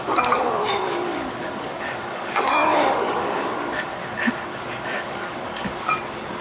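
A kitten growling over its food, a long wavering moan that falls in pitch over the first second or so and another near the middle, with small clicks and scrapes of food against the plate.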